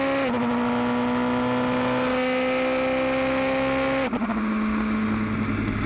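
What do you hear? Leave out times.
Wolf GB08 sports racer's engine at full throttle, heard onboard, revving up through the gears with a string of quick upshifts, each one dropping the pitch before it climbs again.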